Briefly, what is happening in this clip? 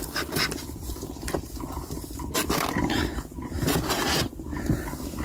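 Close handling noise in an inflatable boat.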